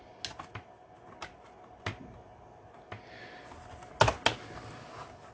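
Plastic bottom case of an Acer Aspire V3 574 laptop being prised off by hand: scattered sharp clicks as the snap-fit clips let go, with the two loudest close together about two-thirds of the way through.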